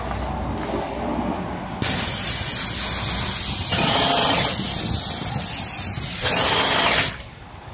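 Wagner Airless Sprayer Plus spray gun spraying paint: about one and a half seconds in, a loud steady hiss starts suddenly, runs for about five seconds and cuts off sharply.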